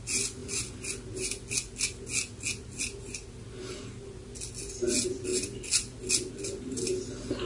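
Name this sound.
razor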